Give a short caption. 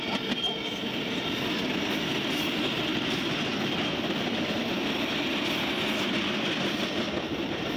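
Freight train cars rolling past close by, a steady rumble and clatter of steel wheels on the rails.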